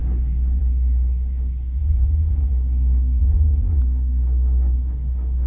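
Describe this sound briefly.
Steady deep rumble inside a moving gondola lift cabin as it rides the cable up the mountain.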